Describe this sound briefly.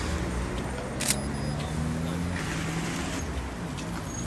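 Steady low hum of idling vehicle engines and road traffic.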